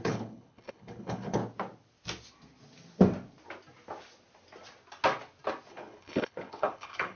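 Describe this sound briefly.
Tools and workshop items being picked up, set down and put away: irregular knocks, clunks and short rattles, with quiet gaps between them.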